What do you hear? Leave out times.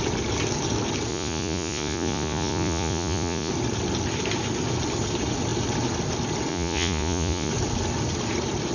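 A pot of pigeon and tomato broth bubbling steadily over the fire.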